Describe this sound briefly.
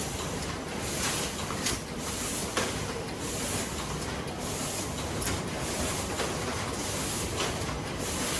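Cornetto cone filling line running: steady machine noise with frequent irregular metallic clacks from the carrier plates and cone holders, and short hisses of compressed air from the pneumatic dosing gear.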